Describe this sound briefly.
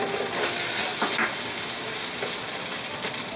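Shredded cabbage, carrots and rice vermicelli sizzling in a hot nonstick frying pan while being stir-fried with a silicone spatula. A few knocks of the spatula against the pan stand out.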